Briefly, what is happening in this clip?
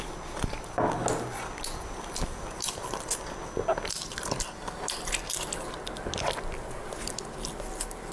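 Close-miked eating: biting and chewing of a sesame-topped cream bun, with many small wet mouth clicks and a few louder bites.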